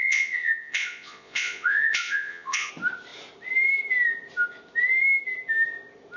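A man whistling a bouncy tune in short gliding phrases, with sharp snaps keeping the beat through the first half.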